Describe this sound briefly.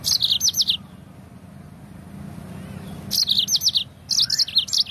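Yellow-fronted canary (Mozambique canary) singing in short bursts of rapid, high chirping notes.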